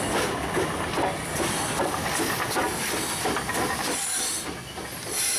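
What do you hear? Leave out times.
Pikku Jumbo steam locomotive (Finnish VR class Tk3) moving along the track, with steam hissing around the driving wheels and the knocking and squeal of wheels and running gear.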